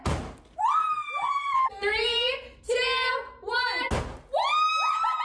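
Large confetti-filled balloons popped with a knife: two sharp bangs, about half a second and about three and a half seconds in. Around them, excited high-pitched squeals and shrieks from two young women.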